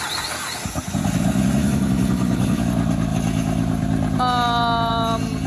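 2006 Honda Pilot's 3.5-litre V6 being cranked on a jump start, catching about half a second in and then running steadily and loudly. It runs a little shaky through an exhaust leak.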